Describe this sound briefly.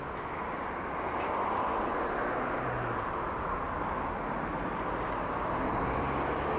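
Road traffic heard from a moving bicycle: a steady rush of tyre and engine noise.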